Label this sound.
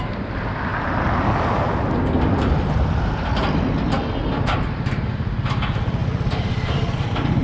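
engine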